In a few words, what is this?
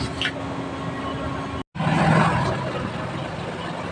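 road traffic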